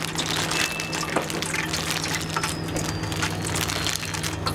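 Wet sauerkraut being tipped out of a plastic bag into a tray: crackly plastic rustling with wet, liquid pouring and slithering sounds, over a steady low hum.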